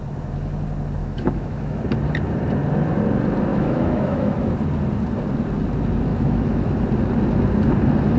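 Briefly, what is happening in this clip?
A car driving: steady engine and road noise.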